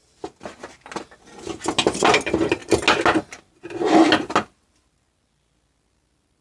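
Clicks and clatter of a mains cable, metal crocodile clips and a charger circuit board being handled on a workbench, building up from about half a second in and stopping abruptly about two-thirds of the way through.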